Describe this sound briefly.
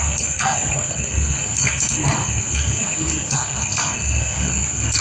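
Scattered, irregular soft computer mouse clicks over a steady high-pitched whine and low hum from the recording setup.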